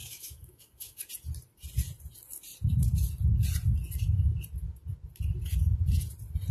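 A moulded-pulp cardboard egg carton cup being torn apart by hand: short, scattered ripping and crackling sounds. A low rumble runs beneath them and grows stronger from about two and a half seconds in.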